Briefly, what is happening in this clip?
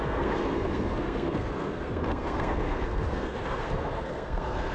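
Steady wind rushing over the microphone, mixed with a Onewheel's tyre rolling fast over a dirt trail.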